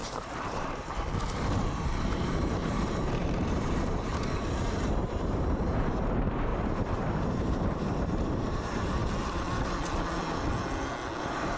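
Wind buffeting the microphone while riding a Talaria Sting electric dirt bike, building over the first couple of seconds and then staying steady.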